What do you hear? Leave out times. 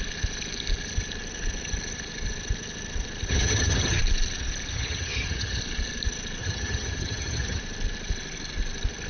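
Wind buffeting the microphone in gusts, with a few louder thumps, over a faint steady high whine.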